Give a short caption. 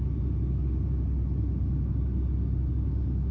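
Steady low rumble of a Boeing 757-200's cabin noise from engines and airflow, unchanging throughout.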